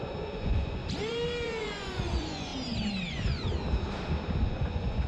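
Motorized Nerf blaster's flywheel motors spinning up sharply about a second in, then winding down in a long falling whine over about three seconds.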